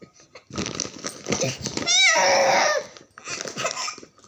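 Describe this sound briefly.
Eleven-month-old baby girl squealing and laughing in short choppy bursts.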